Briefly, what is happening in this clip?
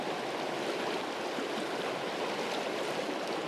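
Mountain stream water rushing steadily.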